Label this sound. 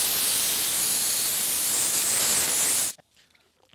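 air blow gun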